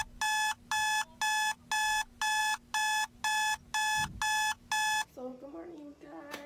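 Wake-up alarm going off: eleven short, high beeps, about two a second, that stop about five seconds in, followed by a voice.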